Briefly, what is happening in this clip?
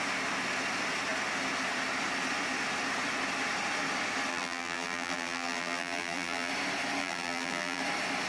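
Sawmill machinery running steadily, a constant motor noise with no cutting or change in speed.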